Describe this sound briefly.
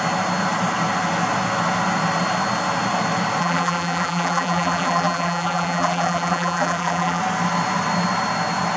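A household vacuum cleaner's motor running steadily at full suction through its hose, a loud even rush of air with a thin high whine.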